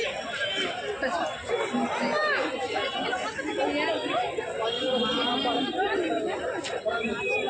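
Crowd chatter: many people talking at once, their voices overlapping.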